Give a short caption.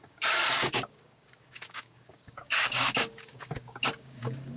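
Kobalt cordless drill driving screws through hairpin-leg brackets into a wooden tabletop, in short bursts of the motor's whine.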